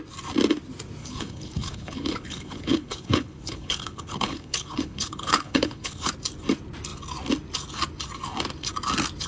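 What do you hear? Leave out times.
Crushed ice being bitten and chewed: a dense run of sharp, crisp crunches in quick succession.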